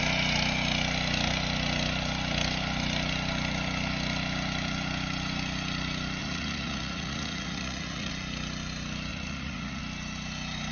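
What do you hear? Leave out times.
Small engine of a motorcycle-fronted power weeder running steadily while the tiller works the soil.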